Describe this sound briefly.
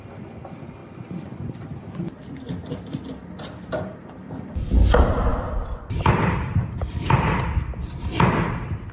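Kitchen knife cutting a carrot on a cutting board.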